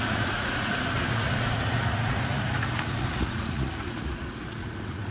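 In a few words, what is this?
engine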